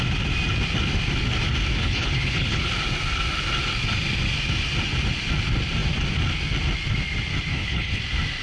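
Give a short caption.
Triumph Tiger 900's three-cylinder engine running on the move, with heavy wind rush on the microphone. Its whine drifts slowly lower and the overall sound eases off, as the bike slows.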